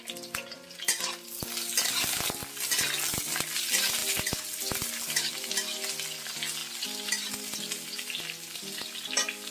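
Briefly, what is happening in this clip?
Eggplant and pointed gourd pieces sizzling in hot oil in a wok.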